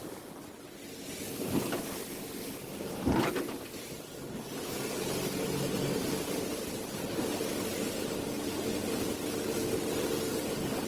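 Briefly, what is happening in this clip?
Motorboat engine running steadily under the rush of wind and spray along the hull, as the boat drives through waves. About five sharp slams break through as the hull hits waves.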